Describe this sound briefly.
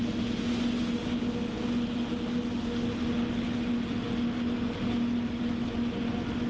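Heavy farm machinery engines running steadily during maize harvesting.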